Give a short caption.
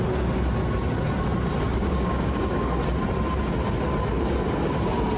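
MF 88 steel-wheeled metro train running: a loud, steady rumble with a faint whine near the top that slowly falls in pitch.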